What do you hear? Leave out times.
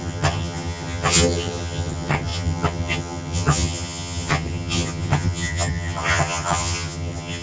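Basketball bouncing and being dribbled on a packed-dirt court.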